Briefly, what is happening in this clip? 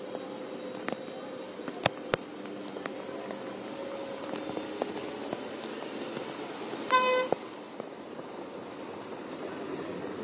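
Steady hiss of heavy rain and street traffic on a flooded road.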